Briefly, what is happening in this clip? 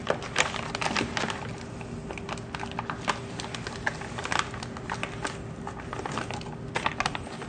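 Plastic one-gallon Ziploc bag crinkling and crackling in irregular bursts as it is pressed flat to squeeze the air out and its zipper seal is pressed shut.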